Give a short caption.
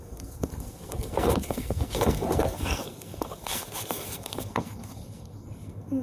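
Light handling noises from a hand working close to the microphone.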